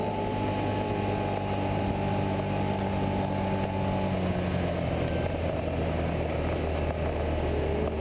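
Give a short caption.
Yamaha Rhino side-by-side's engine running under load on a dirt trail, its pitch rising and falling as the throttle changes, with a few sharp knocks from the machine jolting over bumps.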